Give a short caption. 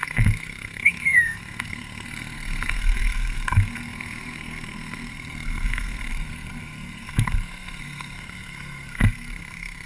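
Skis sliding over rough grass while being towed on a rope.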